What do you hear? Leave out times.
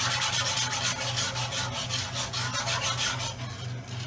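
Wire balloon whisk scraping around a frying pan as flour is whisked into gravy so there are no clumps.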